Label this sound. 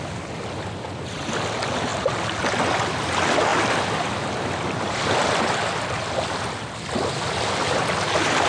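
ocean waves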